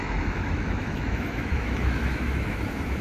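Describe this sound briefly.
Road traffic passing on a street: a steady wash of car and tyre noise.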